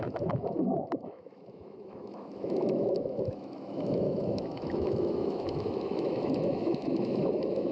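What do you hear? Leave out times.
Muffled underwater churning and rushing of water, heard from a camera held below the surface while a snorkeler kicks with fins.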